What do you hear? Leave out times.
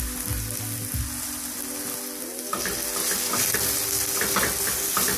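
Sliced onion and green pepper sizzling in a hot nonstick frying pan beside fried tofu, with tongs clicking against the pan as the vegetables are tossed.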